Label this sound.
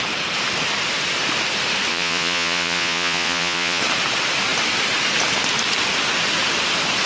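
stream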